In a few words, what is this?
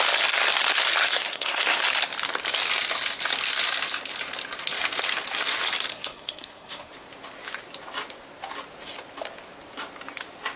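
paper wrapper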